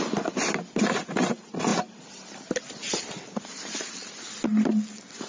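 Handling noise: irregular scrapes and light knocks around a clear plastic jar on sandy ground, with footsteps.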